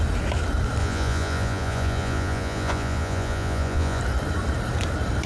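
Small open fires burning: a propane flame through lava rock in an ammo-can fire pit and a paraffin wax fire pit, with a low steady rumble and a few sharp crackles, the loudest about five seconds in.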